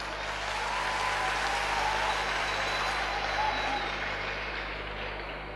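A crowd applauding. The applause swells over the first couple of seconds, then fades off toward the end.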